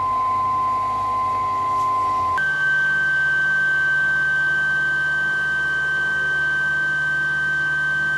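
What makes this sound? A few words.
milling machine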